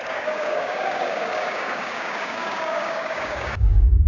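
Members of the European Parliament applauding as a resolution is declared adopted: steady applause that cuts off abruptly near the end, where a deep low rumble comes in.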